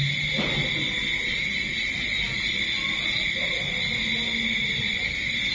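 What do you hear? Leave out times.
Steady chorus of night insects, crickets trilling without a break at two high pitches.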